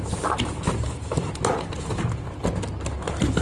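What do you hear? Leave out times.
Cardboard toy box being handled.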